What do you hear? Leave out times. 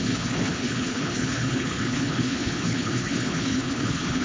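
Mackerel frying in a covered wok, a steady sizzle, under the steady hum of a kitchen range hood's exhaust fan.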